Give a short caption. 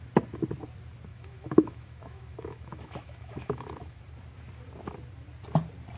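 Fish being picked out of a cast net by hand on concrete: irregular rustling of the mesh and soft taps of fish landing on the ground.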